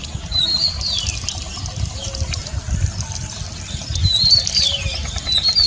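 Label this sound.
bird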